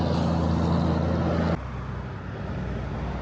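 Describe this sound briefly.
A semi truck's diesel engine runs loud and steady.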